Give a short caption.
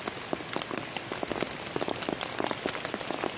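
Rain falling through the forest canopy onto leaves and leaf litter.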